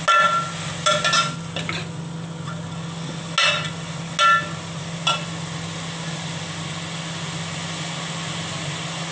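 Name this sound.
cooking pot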